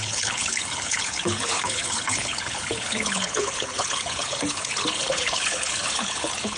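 Rainwater runoff trickling into a muddy overflow catchment, with many scattered drips and small plops on the water's surface.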